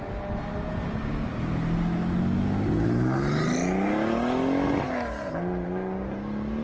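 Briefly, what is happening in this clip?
Sports car exhausts accelerating hard through the gears: the engine note climbs in long rising sweeps and drops sharply at each upshift, several times over.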